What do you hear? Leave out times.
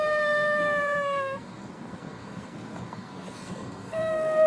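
A young woman wailing as she cries, in two long drawn-out cries.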